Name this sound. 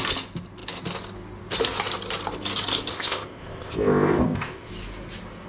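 microwave oven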